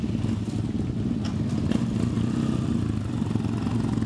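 Yamaha XTZ adventure motorcycles running at low speed one after another as they ride slowly past, a steady low engine note with a couple of light clicks about one and a half seconds in.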